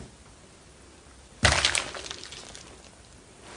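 A sudden thump a little under one and a half seconds in, followed by the crinkling of a plastic mailer bag being handled and lifted, with a few lighter knocks near the start.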